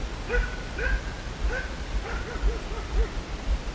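Hunting dogs barking: about ten short, faint barks, coming faster in a run about halfway through.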